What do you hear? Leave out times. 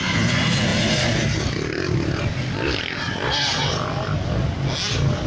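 Enduro dirt bikes running on the track, engines revving as they ride past.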